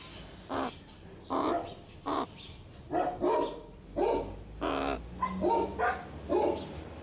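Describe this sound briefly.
A young crow calling.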